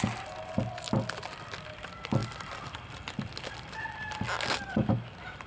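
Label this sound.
rooster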